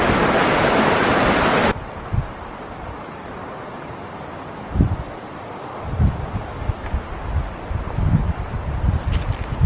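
A loud, steady rushing noise that cuts off abruptly about two seconds in, followed by quieter outdoor air with irregular low rumbles of wind buffeting the microphone.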